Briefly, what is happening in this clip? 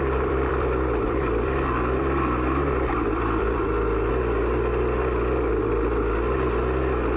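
Off-road dirt bike engine running continuously, its pitch rising and falling as the throttle is worked.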